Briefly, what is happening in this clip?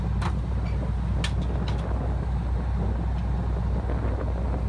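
Fishing boat's engine running steadily with a low hum, over which come scattered sharp knocks and clanks from stone crab traps and gear being handled on deck.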